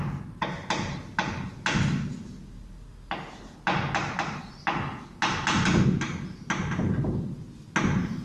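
Chalk striking and scraping on a blackboard as lines are drawn: a run of sharp strokes, some in quick succession, with a short pause about three seconds in.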